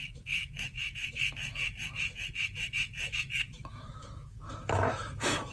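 A small hand tool scraping back and forth along the seam of a plastic model-kit part, in even quick strokes of about four a second. Near the end come two short knocks as the part is handled.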